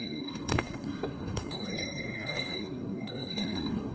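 Small metal bells on a camel's harness ringing faintly a few times as it walks, each a clear, short-lived ring. A sharp knock sounds just under a second in, over a low, steady outdoor hush.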